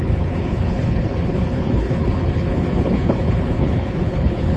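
Steady low rumble on the open deck of a moving car ferry: wind buffeting the microphone over the hum of the ship's engines.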